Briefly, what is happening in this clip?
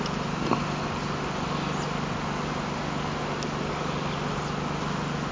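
Brass fitting being handled and threaded onto a vacuum pump's inlet port, giving a few light metal clicks, over a steady low hum.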